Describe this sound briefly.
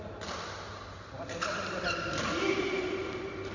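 Badminton rackets hitting a shuttlecock in a rally.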